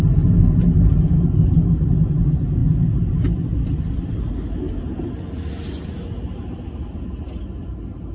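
Low road and engine rumble of a car heard from inside the cabin, dying away as the car slows to a stop, then a quieter steady rumble while it stands.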